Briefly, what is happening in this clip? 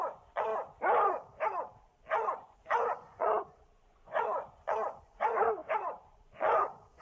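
A dog barking over and over, mostly in quick pairs and threes.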